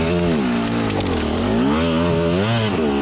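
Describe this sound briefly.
Off-road enduro motorcycle engine revving up and down continuously as the throttle is opened and closed.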